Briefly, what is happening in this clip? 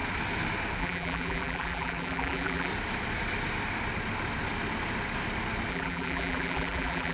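Heavy diesel engines of a crawler bulldozer and a farm tractor running steadily.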